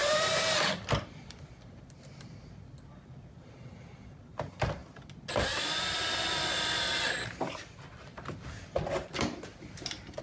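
Cordless drill-driver running in two bursts as it drives screws into the plastic housing: a short run about a second long that rises in pitch at the start, then a steadier run of about two seconds from about five and a half seconds in. Light clicks and knocks of tools and parts come between the runs.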